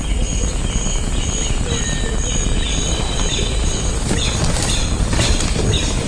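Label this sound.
insects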